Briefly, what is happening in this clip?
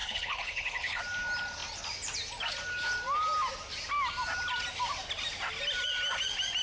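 Bushveld birds singing.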